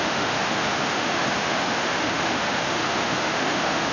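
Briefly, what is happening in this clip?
Mountain stream cascading over rocks: a steady rush of water.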